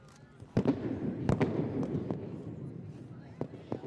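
Two loud, sharp cracks of a wooden wushu staff (gun) slammed down on the competition floor as the athlete lands from a leap, the first about three quarters of a second in and the second about half a second later. Both echo around a large arena, and two fainter strikes follow near the end.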